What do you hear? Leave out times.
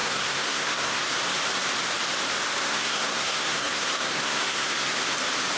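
Heavy rain falling steadily on garden plants, soil and puddles: a loud, even hiss that doesn't let up.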